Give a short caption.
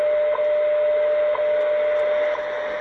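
WWV time signal station on 25 MHz heard through a shortwave receiver's speaker.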